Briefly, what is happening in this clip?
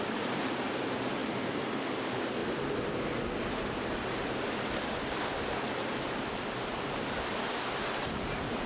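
Surf and churning water with wind on the microphone, over the steady low hum of a center-console boat's outboard engines.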